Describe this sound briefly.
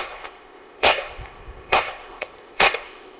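Sledgehammer driving a steel wedge to split a log lengthwise.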